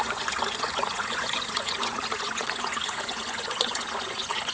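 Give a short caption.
Small rocky stream running, water pouring in a little cascade over rocks into a shallow pool: a steady splashing trickle.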